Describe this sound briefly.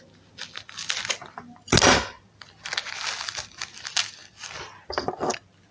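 Plastic packaging being crinkled and pulled at by hand as it is worked open.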